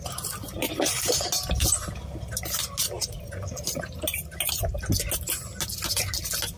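Sounds of two people eating noodles with forks from steel plates: faint, scattered clicks and scrapes of the forks against the plates.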